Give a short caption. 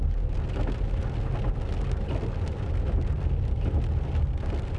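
Cabin noise of a Land Rover Freelander 2 driving slowly on a wet road.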